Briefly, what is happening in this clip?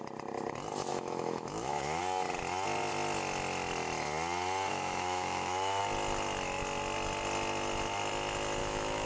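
Two-stroke chainsaw with a CDI ignition running, its engine speed dropping and climbing again and again.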